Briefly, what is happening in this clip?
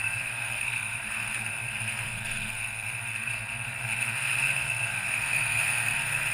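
A car driving along at road speed, with a steady hum of engine, tyre and wind noise.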